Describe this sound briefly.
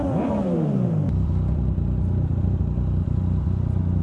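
Yamaha FZ-09's three-cylinder engine pulling away.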